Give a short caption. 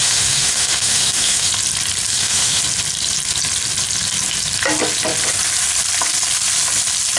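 Sliced onions and ginger-garlic paste sizzling in hot oil in a nonstick pan, a steady high hiss.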